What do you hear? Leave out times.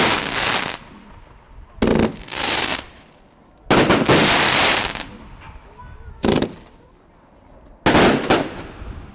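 Multi-shot consumer fireworks cake firing.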